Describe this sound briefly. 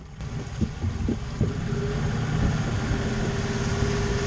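Boat engine running under way, with water rushing and splashing along the hull and some knocks.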